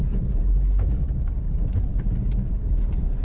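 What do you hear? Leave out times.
A four-wheel-drive vehicle crawling slowly over a rocky dirt trail: a steady low engine and drivetrain rumble, with scattered short knocks and clicks from stones and suspension.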